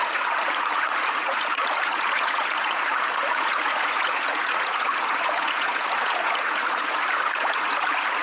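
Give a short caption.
Shallow woodland stream flowing steadily: a constant rush of running water with fine trickling.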